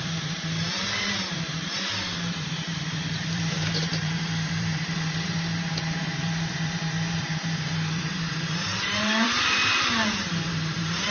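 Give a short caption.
Homemade CNC machine running with its 775 DC motor spindle, a steady motorised whir whose pitch steps up and falls back again and again as the machine works.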